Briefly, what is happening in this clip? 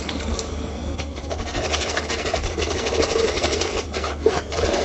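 Wooden spoon beating pancake batter in a plastic mixing bowl.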